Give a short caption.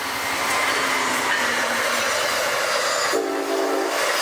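An approaching Amtrak passenger train's horn sounds several blasts.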